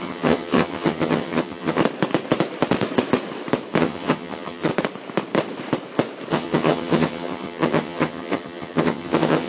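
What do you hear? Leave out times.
Fireworks going off.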